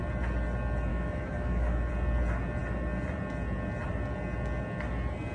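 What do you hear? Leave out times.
Corded electric hair clipper buzzing steadily as it cuts hair, with faint crackles now and then from the blades going through the hair.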